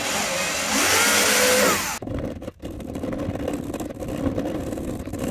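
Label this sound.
drill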